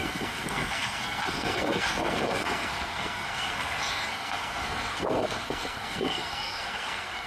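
Last wagons and brake van of a freight train of open steel wagons rolling past, a steady rumble broken by irregular clanks of wheels over rail joints. The loudest clank comes a little past halfway.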